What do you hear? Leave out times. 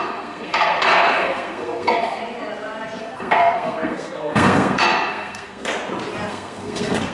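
Indistinct chatter of several people in a large echoing hall, broken by a few sharp knocks from the game pieces of a floor game being played on the wooden floor.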